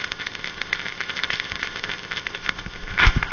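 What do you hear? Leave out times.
Skiing down a snowy run heard through a helmet-mounted camera: skis scraping and hissing over the snow.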